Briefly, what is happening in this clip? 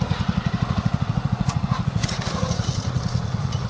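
Walk-behind cultivator engine running steadily under load while laying plastic mulch film over ridges.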